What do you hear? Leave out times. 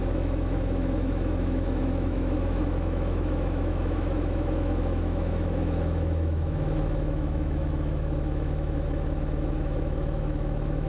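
Single-engine Diamond light aircraft's piston engine and propeller droning steadily, heard inside the cockpit.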